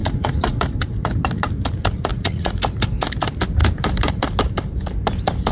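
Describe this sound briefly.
Steel cleaver chopping fresh herbs on a wooden block.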